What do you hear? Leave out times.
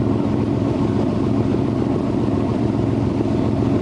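Lake cruise boat's engine running with a steady, even drone, heard on board.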